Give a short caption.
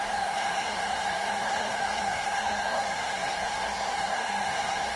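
Hair dryer running steadily: a continuous rush of blown air with a steady motor whine.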